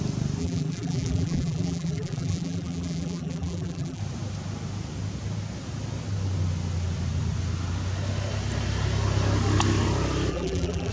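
Steady low rumble of a motor vehicle engine running, with one short thump about one and a half seconds in.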